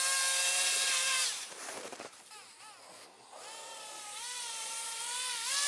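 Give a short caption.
Electric RC airboat (AquaCraft Cajun Commander on a 3S LiPo) with its motor and propeller whining, the pitch rising and falling as the throttle is worked.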